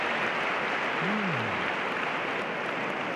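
Audience applauding steadily, dying away toward the end.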